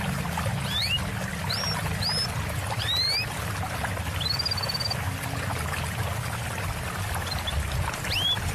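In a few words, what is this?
songbird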